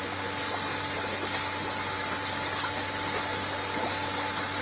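Steady rush of running water in a koi pond, over a constant low hum.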